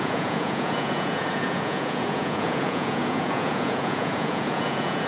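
Steady, even rushing noise of factory-floor machinery and ventilation in a cheese plant, with a faint high whine over it.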